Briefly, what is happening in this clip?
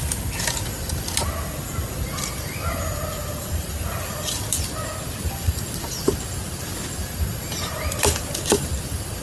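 Machete chopping and splitting a length of fresh bamboo: sharp knocks in irregular clusters with pauses between them.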